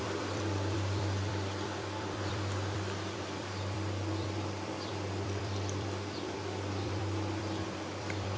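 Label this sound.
machine hum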